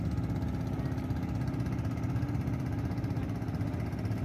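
Outrigger pump boat's engine running steadily at an even pitch.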